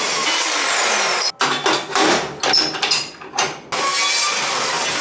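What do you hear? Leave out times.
Metal-shop sounds in short edited segments: a DeWalt abrasive chop saw cutting through steel stock with a long grinding whine, amid clanks and scrapes of steel pieces being handled on a steel table.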